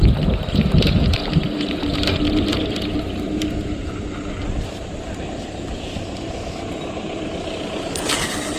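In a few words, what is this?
wind, engine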